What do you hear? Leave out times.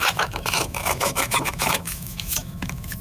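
Papercraft handling on a cutting mat: a thin metal cutting die and card stock being picked up, moved and set down, giving scattered clicks, taps and short paper rustles.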